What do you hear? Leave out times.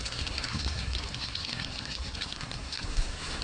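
Hot oil in a wok sizzling and crackling around breaded balut eggs as they deep-fry, a dense run of small pops throughout.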